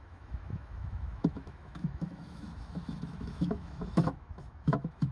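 Wooden frames knocking and clicking against the wooden Layens swarm box as they are slid and set into place, a series of irregular sharp knocks.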